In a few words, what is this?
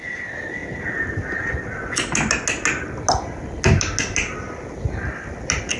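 clicks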